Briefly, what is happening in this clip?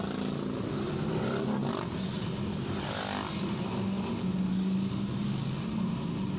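A long convoy of motorcycles riding past one after another into a road tunnel, their engines running and echoing off the tunnel walls, with single bikes rising and falling in pitch as they pass.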